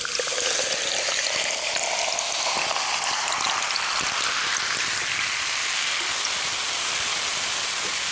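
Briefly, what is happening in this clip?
Dark fizzy soda (cola) poured into a glass mason jar packed with ice.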